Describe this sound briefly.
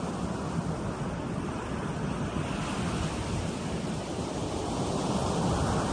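Ocean surf breaking on a sandy beach.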